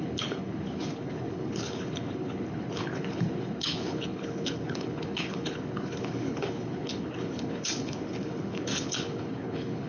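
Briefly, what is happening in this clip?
Close-miked eating of whole fried snapper by hand: scattered wet mouth smacks and clicks as the fish is chewed, about a dozen spread irregularly, over a steady low hiss.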